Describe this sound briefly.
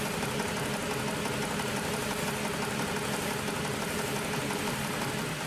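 Industrial programmable pattern sewing machine running steadily, stitching while its X-Y table moves the clamp plate.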